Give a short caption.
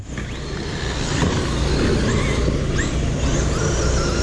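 Radio-controlled dirt oval race cars running laps, with short high motor whines rising and falling over a steady noisy hum.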